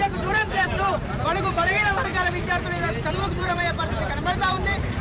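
A man speaking continuously, in Telugu, into reporters' microphones, over a steady low rumble of background noise.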